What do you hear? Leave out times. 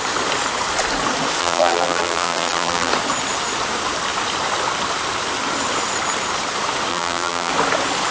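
Shallow river running over rocks in a riffle: a faint, steady rush of water, with a few soft knocks and, now and then, a faint high chirp.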